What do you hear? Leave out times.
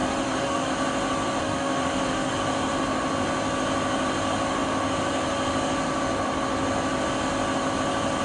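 Siemens iQ300 front-loading washing machine in its spin cycle: the drum and motor run with a steady whir and a constant hum of a few held tones.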